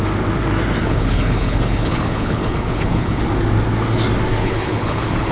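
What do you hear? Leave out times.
Mercedes-Benz Citaro C2 city bus's diesel engine idling steadily while the bus stands at a stop.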